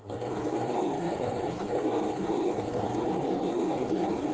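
Janome 393 sewing machine starting up just after the beginning and running steadily, sewing a straight stitch through fabric.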